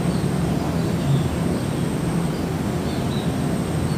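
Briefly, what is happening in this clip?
Outdoor background ambience: a steady low hum and hiss with a thin, steady high whine, and a few faint, scattered bird chirps.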